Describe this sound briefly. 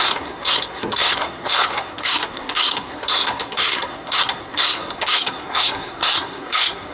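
Hand ratchet wrench turning a bolt on the tractor's grill guard.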